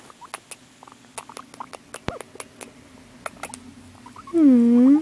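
A pet guinea pig held close, making small soft clicks and a faint low steady purr. About four and a half seconds in, a short, loud hummed 'mm' dips and then rises in pitch.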